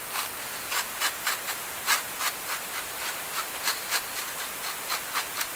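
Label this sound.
paintbrush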